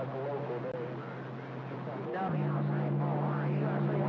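CB radio receiver carrying weak, garbled distant voices under static, over a steady low hum that steps up to a higher pitch about two and a half seconds in.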